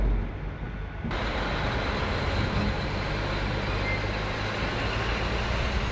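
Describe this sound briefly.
Heavy military diesel trucks running and driving off a ship's ramp onto a quay.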